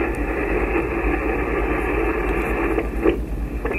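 Kenwood TS-430S HF transceiver's receiver putting out steady static hiss from its speaker on the 40-metre band as the tuning dial is turned. The hiss sinks about three seconds in, with a few short crackles near the end.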